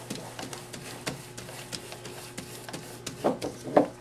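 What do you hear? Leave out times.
Clinks, knocks and rubbing of metal lathe headstock parts being handled as the chuck is gripped and the flexible link belt is worked off.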